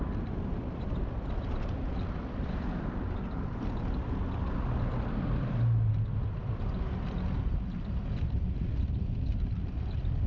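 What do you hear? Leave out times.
Street traffic and rumbling road and wind noise heard while moving along a city street.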